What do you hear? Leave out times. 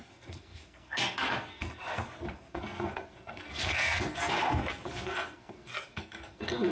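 Bathroom toiletries and containers being handled and sorted in an under-sink cabinet: an irregular run of knocks, light clatter and rustling.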